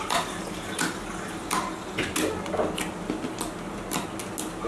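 Fingers pressing and poking into fluffy slime, sending out sharp pops and clicks as trapped air bursts, about eight of them at uneven intervals.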